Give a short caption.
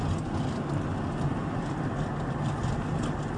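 Car engine and road noise heard from inside the cabin while driving: a steady low hum with tyre rumble.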